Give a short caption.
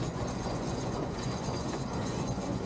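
Miniature ride-on train running along its track, a steady low rumble of wheels on rail.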